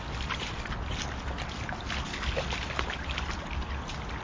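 Boxer dogs' paws splashing and sloshing as they wade through a shallow rainwater puddle, many small splashes in quick succession over a low rumble.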